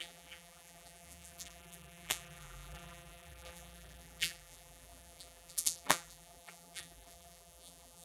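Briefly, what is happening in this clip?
Plastic K'nex rods and connectors clicking and tapping as they are handled and snapped together, a few dozen faint, irregular clicks with a handful of louder ones.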